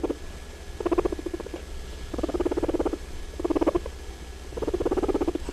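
Guinea pig purring in five short pulsing bursts, roughly one a second, over a low steady hum.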